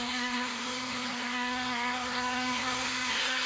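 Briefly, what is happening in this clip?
Cox .049 glow engine on a small model plane running flat out.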